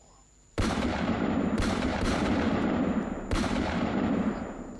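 Heavy gunfire: a sudden blast about a second in, followed by three more sharp reports over the next three seconds, over a dense rumble that slowly fades near the end.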